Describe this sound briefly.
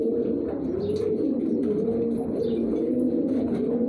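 Many caged domestic pigeons cooing at once, their low rolling coos overlapping continuously.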